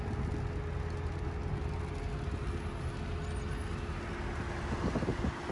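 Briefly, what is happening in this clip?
Steady low rumble of engine and tyre noise from a vehicle travelling along a motorway.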